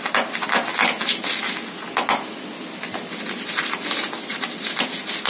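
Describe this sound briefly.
Magazine pages and covers rustling and crinkling as a cat noses them open and walks over them. It comes in irregular bursts.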